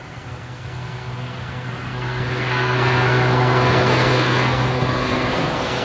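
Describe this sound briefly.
Lockheed WC-130J Hercules's four Rolls-Royce AE 2100 turboprops and six-bladed propellers droning as the aircraft flies low overhead.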